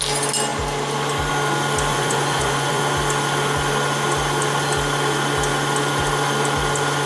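Electric mixer running steadily at medium-high speed, whipping egg whites into meringue as sugar is added, with a low pulse about twice a second. A couple of sharp clinks near the start.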